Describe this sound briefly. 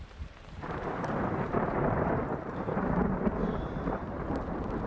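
Heavy rain falling in a thunderstorm.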